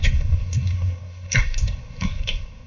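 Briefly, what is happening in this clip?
Computer keyboard typing.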